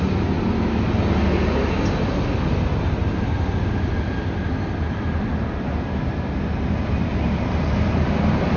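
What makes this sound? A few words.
traffic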